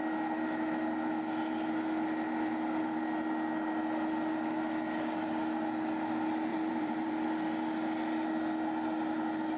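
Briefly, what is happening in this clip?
Vacuum cleaner running steadily, a motor whine over a rush of air.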